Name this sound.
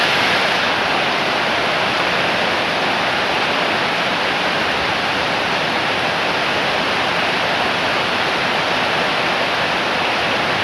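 rain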